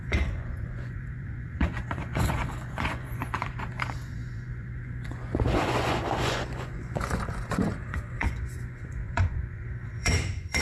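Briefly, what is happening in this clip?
Light metal-on-metal hammer taps and clinks as wrist pin end caps are driven into the pin bore of a Detroit Diesel 6-71 piston. The caps seal in the oil pressure for the wrist pin. A few scattered taps come first.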